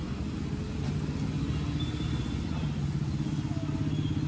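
A motorcycle engine running close by: a steady low drone that strengthens about half a second in. It sits over the even rush of a gas burner.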